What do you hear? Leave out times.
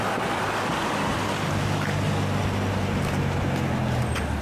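City road traffic.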